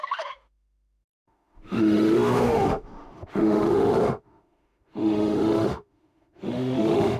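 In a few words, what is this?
bear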